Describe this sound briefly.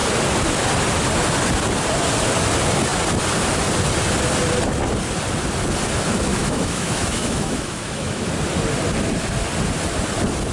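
Cyclone-driven storm surf breaking heavily, with strong wind buffeting the microphone.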